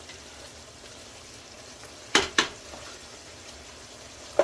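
Rice and stock boiling in a pot, a steady bubbling hiss, while a spoon stirs it; the spoon knocks twice against the pot about two and a half seconds in and once more near the end.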